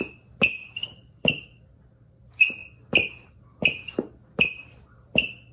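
Rubber soles of Air Jordan 1 Low sneakers squeaking on a glossy tile floor as the feet step and scuff. About ten short, sharp squeaks, half a second to a second apart.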